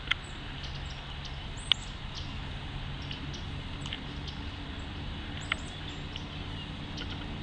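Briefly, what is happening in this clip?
Outdoor back-yard ambience: a steady low rumble, a bird giving short high chirps a few times, and three sharp clicks.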